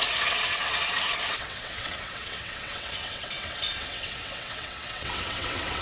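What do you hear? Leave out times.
Chicken and eggplant pieces sizzling and crackling in hot oil in a nonstick pot while they are turned and stirred.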